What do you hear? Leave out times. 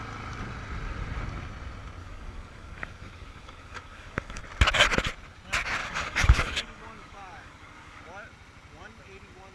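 Handling noise from an action camera held in the hands.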